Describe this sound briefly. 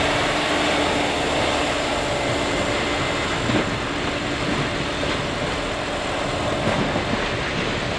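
Car driving on a dirt road: a steady engine hum under road and tyre noise.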